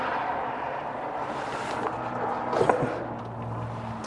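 Steady rushing background noise with a faint low hum, and a single soft click about three seconds in as a wooden cabinet drawer is handled.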